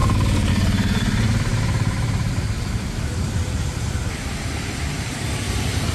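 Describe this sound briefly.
Traffic passing on a rain-soaked road: engines and the hiss of tyres on wet tarmac over a steady rush of rain.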